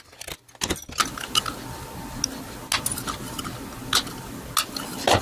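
A handful of separate, sharp metallic clicks and clinks, irregularly spaced: tin snips cutting and clipping thin copper pipe, with metal tools handled on the bench.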